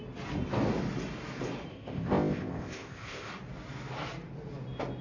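Aluminium straightedge dragged across wet cement plaster on a wall, giving several rasping scraping strokes as the fresh coat is levelled.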